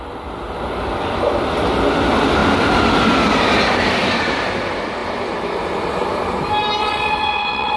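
Indian Railways WAP-5 electric locomotive and a single coach passing at speed: the rush of wheels on rail swells to a peak about three seconds in, then fades as the train draws away. A train horn sounds for nearly two seconds near the end.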